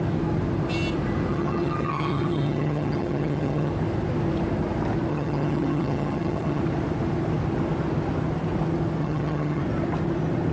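Steady low drone of a ship's engine, with two brief high chirps about one and two seconds in.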